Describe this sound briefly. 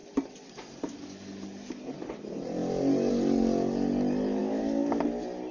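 A few light clicks and taps of a tool on the chassis.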